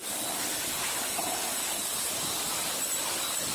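Steady hiss of a water spray jet, cutting in abruptly just after the start, with a faint high whine over it.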